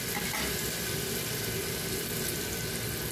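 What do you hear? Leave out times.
Ginger-garlic paste sizzling as it fries in ghee in a pressure cooker, being cooked until its raw smell is gone.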